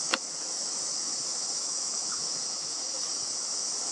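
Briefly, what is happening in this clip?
Steady, high-pitched chorus of insects droning without pause, with a few sharp clicks scattered through it.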